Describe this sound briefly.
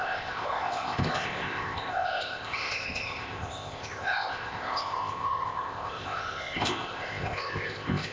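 A basketball bouncing on a hardwood court during play, with crowd and player voices throughout and scattered sharp knocks.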